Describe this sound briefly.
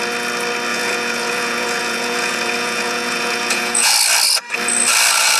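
Drill press driving a hole saw through aluminum plate, with oil dripped onto the cut. The machine runs steadily.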